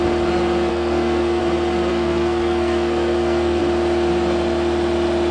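Aerial lift's engine running steadily, a constant drone that holds one pitch throughout.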